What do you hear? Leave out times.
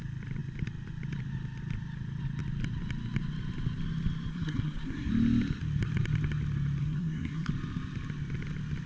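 Mutt Akita motorcycle's single-cylinder engine running at low city speed.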